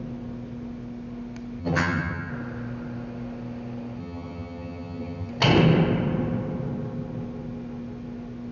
Sound effects > Other mechanisms, engines, machines
22 Ton Bridge Crane (up down horn and move)
I was alone at my place of work after everyone left, and decided to get some folly of the new 22 ton bridge crane they installed.
big, crane, echo, electric, equipment, factory, hoist, horn, industrial, machine, mechanical, metal, moveing, movement, rattle, tools